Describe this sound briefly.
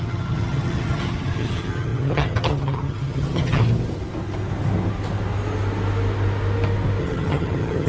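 Steady low hum inside a passenger train coach.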